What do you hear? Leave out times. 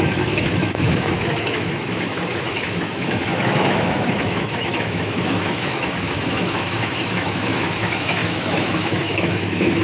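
Fully automatic UU9.8 steel-clip magnetic core assembling machine running: a steady hiss and a dense, continuous patter of small mechanical clicks over a constant hum.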